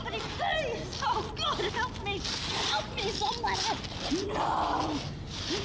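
A woman crying out over and over in short, high-pitched, wavering yells with no clear words.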